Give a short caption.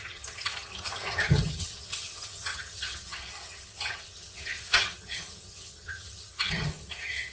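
Sliced onion sizzling in hot oil with frying green chillies, curry leaves and garlic: a steady high hiss. It is broken by scattered clicks and scrapes as the onion is spread and stirred, with a few louder knocks.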